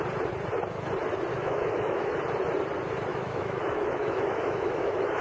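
BSA B50 single-cylinder four-stroke motorcycle engine running under way, largely buried in heavy wind rush on the helmet-camera microphone. A harsher hiss joins near the end.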